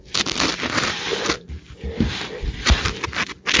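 Irregular rustling, scraping and crackling handling noise with a few sharp clicks, loudest in the first second and a half, as a hand and phone move about under an ATV.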